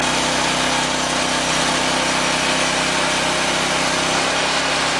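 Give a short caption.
Petrol engine of a portable band sawmill starting.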